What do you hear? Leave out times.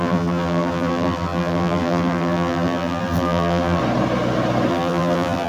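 JCB 3DX backhoe loader's diesel engine running steadily under load as the machine works with its front loader bucket.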